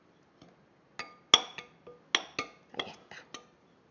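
A metal spoon stirs dry flour in a glass bowl, clinking against the glass about ten times. The clinks start a little over a second in and stop shortly before the end.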